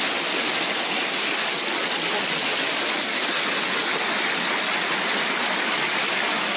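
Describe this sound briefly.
Shallow stream running over flat rock slabs: a steady, loud rush of water.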